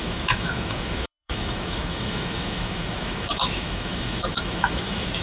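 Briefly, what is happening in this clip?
Computer mouse buttons clicking over near silence: several short clicks, some in quick pairs.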